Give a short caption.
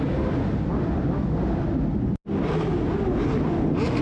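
Many superbike engines idling and revving together, their overlapping rises and falls in pitch blending into one loud, steady din.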